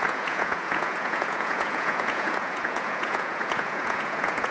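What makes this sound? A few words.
crowd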